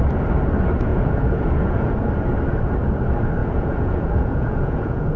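Steady low rumble of road and engine noise from a moving vehicle, heard from inside its cabin, with no sudden events.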